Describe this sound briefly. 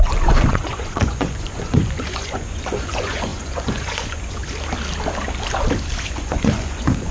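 Kayak paddling on calm water: scattered paddle splashes and light knocks on the plastic hull.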